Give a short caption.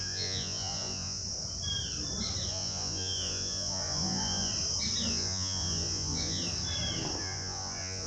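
Crickets chirring in a steady high-pitched drone.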